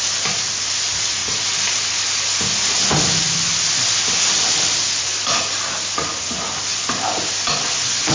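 Chopped onion, wild asparagus tips and boletus mushrooms sizzling in oil in a frying pan while a wooden spoon stirs them. The spoon's strokes against the pan stand out several times in the second half.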